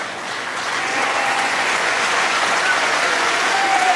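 Snooker audience applauding, swelling over the first second and then holding steady.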